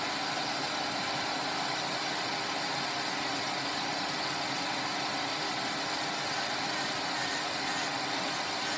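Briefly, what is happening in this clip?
Electric motors running steadily with a rushing air hiss.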